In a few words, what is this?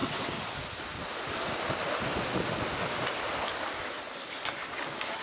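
wind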